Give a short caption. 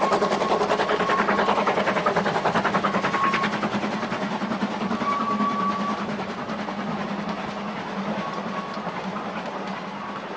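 Narrow-gauge steam locomotive passing close, its exhaust chuffing in rapid beats.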